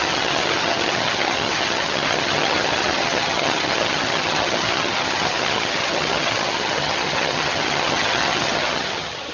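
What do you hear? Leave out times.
Water rushing and splashing close up as a small mountain stream cascades over rocks.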